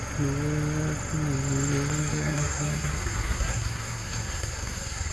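An engine running with a constant low rumble. A steady pitched hum, broken once, stops about three seconds in, and a thin high steady tone runs throughout.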